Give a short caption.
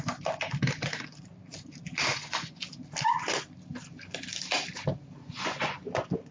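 A 2013-14 Upper Deck Trilogy hockey card pack wrapper being torn open and crinkled by hand while the cards are slid out. It makes an irregular run of short crinkles and rips.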